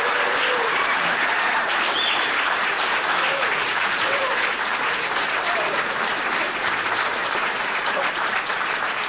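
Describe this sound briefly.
A large audience applauding loudly, with cheering voices over the clapping.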